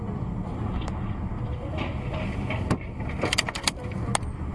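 Road and engine noise of a moving car as heard from inside the cabin, a steady low rumble. There is a knock about three seconds in and a quick run of sharp clicks just after it.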